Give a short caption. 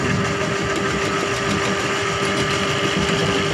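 Electric drain-cleaning machine running, its motor humming steadily as the spiral snake cable spins in a clogged drain pipe.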